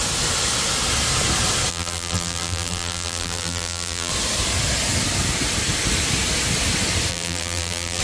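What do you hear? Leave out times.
Park fountain's water jet splashing down into a pond: a steady rushing hiss with an irregular low rumble underneath.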